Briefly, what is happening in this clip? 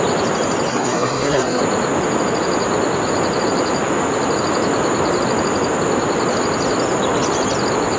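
Outdoor ambience.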